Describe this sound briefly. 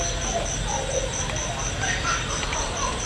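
Crickets trilling steadily in a high, evenly pulsing chirp.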